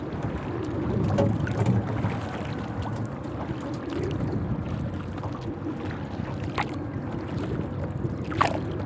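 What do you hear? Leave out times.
Water lapping and splashing against a kayak's hull as it is paddled across a lake, with a few sharp knocks.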